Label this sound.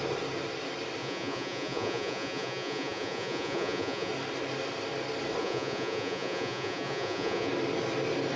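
hammer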